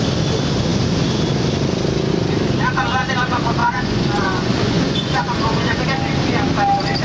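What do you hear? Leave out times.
Street rally sound: a continuous rumble of traffic with wind on the microphone, and at times a man's voice through a handheld megaphone.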